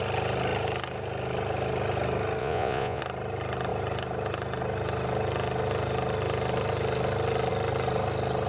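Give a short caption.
Electric scroll saw running steadily with a steady hum, its reciprocating blade cutting a wooden board fed by hand.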